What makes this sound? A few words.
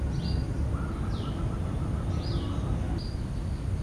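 bird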